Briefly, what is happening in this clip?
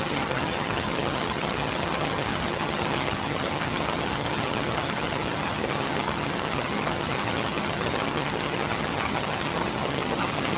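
Heavy rain falling steadily: a dense, even hiss of drops with scattered sharper drop ticks, unchanging throughout.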